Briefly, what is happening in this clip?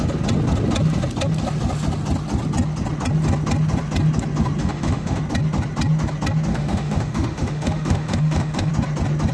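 Fishing boat's engine running steadily, a low hum with a fast, even beat of pulses.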